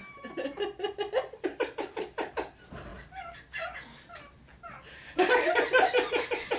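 Laughter: a long run of short, rhythmic ha-ha pulses, louder from about five and a half seconds in.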